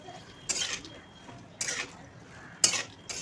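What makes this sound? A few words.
spatula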